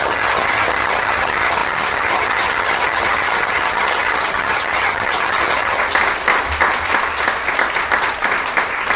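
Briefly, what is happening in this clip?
Concert audience applauding.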